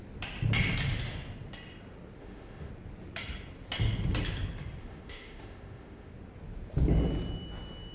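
Foil bout: the blades clash and ring in quick exchanges, and the fencers' feet stamp on the stage. About seven seconds in, a thump comes with the final lunge. The electric scoring machine then sounds a steady beep for about two seconds, signalling a touch.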